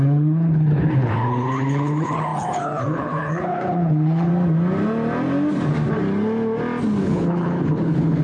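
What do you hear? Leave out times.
Drift cars' engines revving hard, pitch climbing and dropping over and over as they slide, with tyre squeal from the spinning, sliding tyres.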